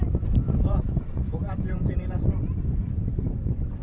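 Wind buffeting the microphone in a constant low rumble, with high-pitched children's voices calling out several times in short bursts over it.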